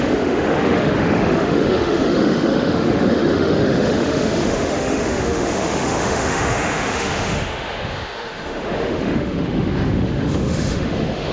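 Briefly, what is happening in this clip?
Surf breaking and washing up a sand beach, with wind buffeting the microphone.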